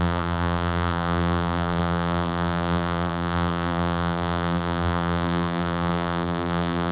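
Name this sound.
weir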